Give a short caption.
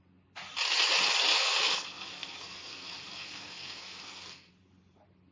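Scaffolding crossbar automatic welding machine working.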